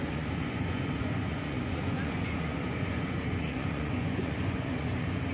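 An engine running steadily, a constant low drone with a steady hum.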